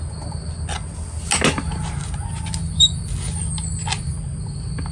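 Metal clicks of a hex key working the bolts on a Shindaiwa S231 two-stroke engine's muffler cover, with two sharp clicks close together about one and a half seconds in and a lighter one a little later.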